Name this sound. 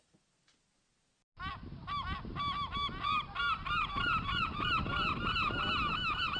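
bird flock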